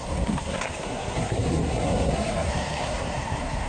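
Ford F-150 Lightning electric pickup pulling away and driving off: mostly tyre and road noise with a low rumble, and a faint rising whine about halfway through as it speeds up.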